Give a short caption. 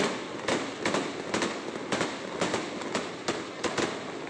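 A fireworks display.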